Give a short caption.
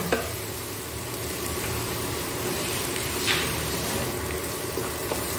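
Chopped onion sizzling as it fries in hot oil in a nonstick wok, with a spatula stirring and scraping it and clicking against the pan now and then.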